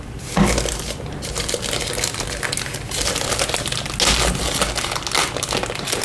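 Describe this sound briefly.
Soft white protective wrapping crinkling and rustling as it is peeled off a small plastic security camera. Sharp crackles break through now and then.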